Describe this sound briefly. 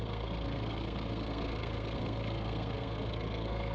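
Renault G300 fire engine's diesel engine idling steadily, its hum rising and falling in loudness, with a few sharp knocks.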